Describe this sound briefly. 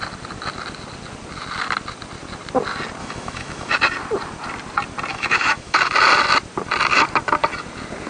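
Irregular scraping and crunching of ice and slush at an ice-fishing hole as a pole is worked down into it, with scattered clicks.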